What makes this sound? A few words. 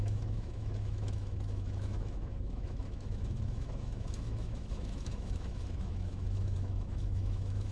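rain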